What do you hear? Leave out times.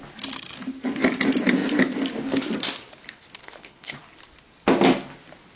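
Plastic headphones being picked up and handled on a wooden table.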